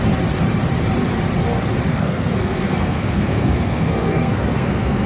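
Steady, loud machine drone from a running Okuma Multus U3000 CNC mill-turn and the machinery around it, heavy in the low end, with a faint steady whine over it.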